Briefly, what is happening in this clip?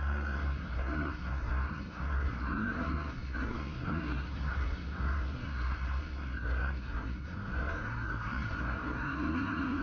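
2022 KTM 250 SX-F's single-cylinder four-stroke engine revving up and down under throttle and gear changes while riding a motocross track.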